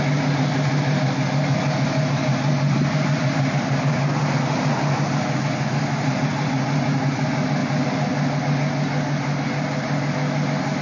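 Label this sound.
car engine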